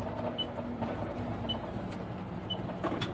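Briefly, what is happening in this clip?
Alexander Dennis double-decker bus running on the road, its engine tone climbing and falling with speed and dropping sharply a couple of times, over knocks and rattles.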